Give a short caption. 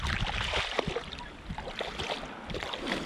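Wind buffeting the microphone in irregular gusts over the wash of surf on the beach.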